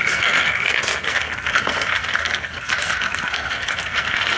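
Small wheels rolling and rattling over an asphalt street, with light irregular clicks.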